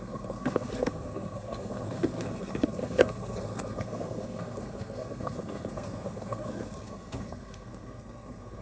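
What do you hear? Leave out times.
A plastic slotted spoon stirs chunks of chicken and tripe in tomato sauce in the metal inner pot of an electric pressure cooker, with repeated clacks and scrapes against the pot.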